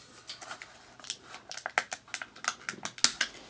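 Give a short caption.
Thin clear plastic wrap on an Apple USB SuperDrive crinkling and tearing as it is handled and pulled off.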